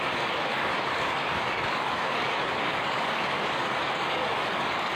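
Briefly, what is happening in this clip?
Heavy rain pouring steadily onto a concrete yard, a dense, even hiss.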